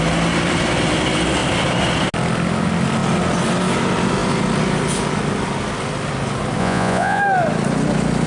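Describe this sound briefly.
Diesel engines of large intercity coaches pulling around a tight uphill hairpin bend. The engine note is heard in several separate passes, one bus after another.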